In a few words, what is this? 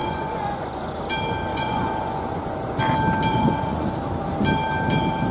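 crossing bell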